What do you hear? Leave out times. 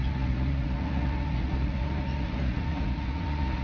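JR 103 series electric train running at speed, heard from inside one of its motor cars. Traction-motor and gear hum sits over a steady rumble of wheels on rail.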